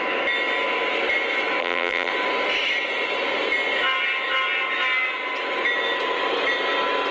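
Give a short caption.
Onboard sound system of a Lionel O-scale Chessie System diesel locomotive playing its diesel engine sound through a small speaker, thin with no deep bass.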